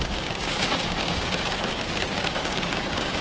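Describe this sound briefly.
Steady rain pattering down during a thunderstorm.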